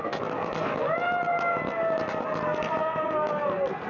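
A rapid, irregular string of firecrackers cracking during a football team's victory celebration, with a long held note, slightly falling in pitch, over it from about a second in until near the end.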